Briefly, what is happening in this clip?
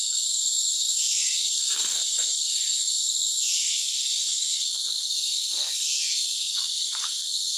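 Chorus of forest insects.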